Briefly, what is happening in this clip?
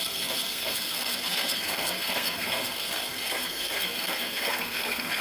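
A hand-held turning tool cutting into a large wooden vessel spinning on a lathe: a steady scraping hiss of shavings coming off the wood.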